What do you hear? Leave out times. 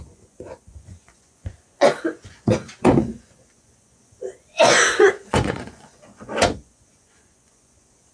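Large tailor's shears cutting through coat fabric along a chalked sleeve line.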